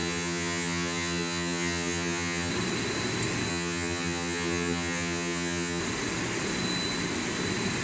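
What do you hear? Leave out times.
Steady, unbroken machinery noise from a rubber hose extrusion production line, with a thin high whine running through it.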